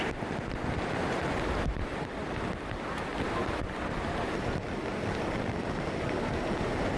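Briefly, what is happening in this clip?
Swift, churning floodwater rushing past in a steady, unbroken torrent.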